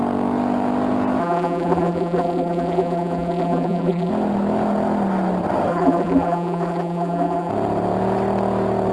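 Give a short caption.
Hobby stock dirt-track race car's engine heard from inside the cockpit at racing speed, running hard and steady.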